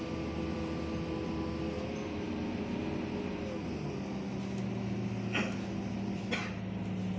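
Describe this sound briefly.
Scania K230UB bus running on the road, heard from inside the passenger saloon.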